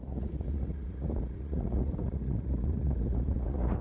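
Wind noise on the microphone of a moving motorbike, mixed with the bike's engine and road noise; it grows a little louder after the first second.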